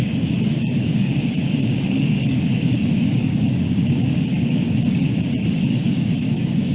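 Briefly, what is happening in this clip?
Steady low wind rumble with a fainter higher hiss on an outdoor camera microphone, unchanging throughout.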